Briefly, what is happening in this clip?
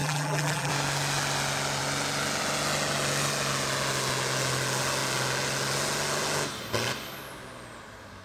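Farm stock diesel pulling tractor under full throttle dragging the sled, its engine running loud and steady at a nearly constant pitch.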